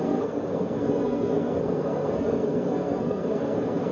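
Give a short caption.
Propane furnace burner running with a steady, even rushing noise while aluminium cans are melted.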